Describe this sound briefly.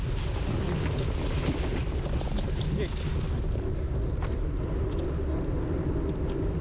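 Wind buffeting the microphone of a bike-mounted camera, mixed with the rumble and rattle of a mountain bike riding a dirt forest singletrack; a loud, steady noise throughout.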